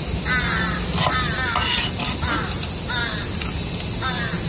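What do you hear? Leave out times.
Kitchen knife chopping green onions on a wooden cutting board.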